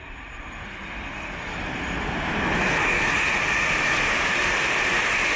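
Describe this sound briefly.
Two coupled Class 360 electric multiple units passing through the station without stopping.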